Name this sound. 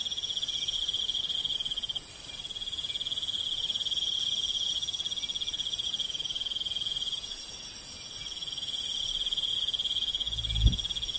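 insects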